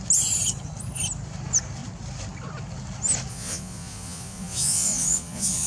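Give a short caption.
Baby macaque giving a string of short, high-pitched squeals, about nine in all.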